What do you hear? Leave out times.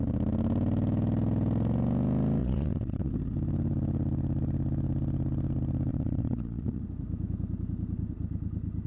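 Triumph Scrambler 1200 XC's parallel-twin engine and exhaust, heard from the rider's seat, running at low revs with several brief gear changes.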